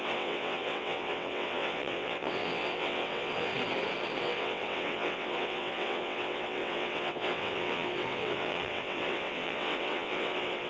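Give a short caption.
Steady static hiss from an LX-U250A mini stereo system's AM tuner tuned to a distant 1260 kHz station, the signal faded down into the noise with no programme audio coming through clearly. The hiss is even and unchanging, muffled with no treble.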